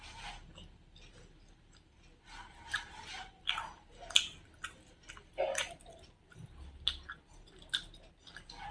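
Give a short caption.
A person chewing chicken with her mouth close to the microphone: irregular wet clicks and smacks.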